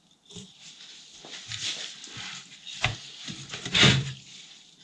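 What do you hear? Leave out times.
Fillet knife cutting a corvina's fillet away from its bones on a wooden cutting board: irregular crackling scrapes and small clicks as the blade works along the frame.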